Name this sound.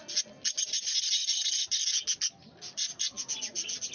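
budgerigar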